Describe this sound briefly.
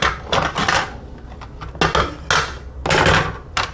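Kitchen graters being handled and set down: an irregular string of clicks, knocks and short rattles.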